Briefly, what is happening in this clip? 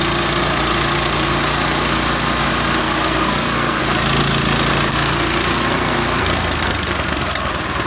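Small gasoline engine of a portable band sawmill running under load as the band blade cuts a board from a log.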